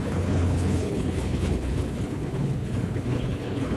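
Steady road traffic noise from cars, trucks and motorbikes passing on a busy main road.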